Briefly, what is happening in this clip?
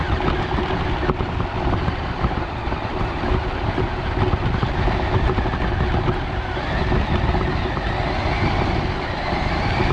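RC car driving over grass, heard from a camera riding on it: the motor and gears whine, rising and falling in pitch with speed, over a steady rumble of the chassis and tyres on the grass.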